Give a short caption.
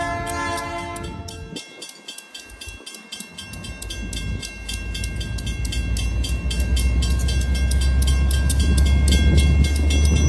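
Railroad crossing bell ringing with rapid, even strikes.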